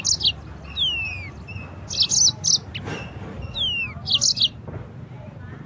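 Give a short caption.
Yellow-fronted canary (Mozambique canary) singing in lively repeated phrases: quick high trills alternate with clear whistles that slide down in pitch, each phrase broken by a short pause.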